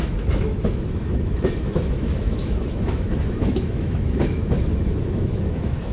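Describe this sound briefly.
Neelanchal Superfast Express passenger train running over a river bridge, heard from an open coach door. A steady heavy rumble of wheels on the track, with irregular clicks and clanks of the wheels passing over rail joints.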